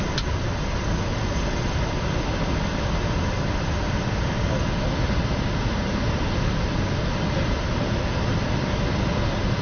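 Steady in-flight cockpit noise of a Gulfstream G650 business jet: an even hiss of air and aircraft systems with a faint high whine. One short click comes about half a second in.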